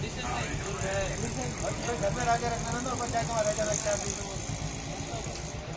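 Motorcycle engine idling with a steady low pulse, under men talking.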